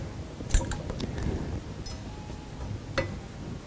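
A handful of light, scattered metal clicks from a ball-tip hex wrench turning and seating the mounting-plate screws of an AR-15 free-float handguard as they are tightened down.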